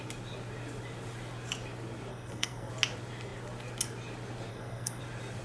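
Needle-nose pliers clicking against the hardware of an RC crawler's aluminum servo arm and steering link: several sharp, small clicks at uneven intervals, the loudest about three seconds in, over a steady low hum.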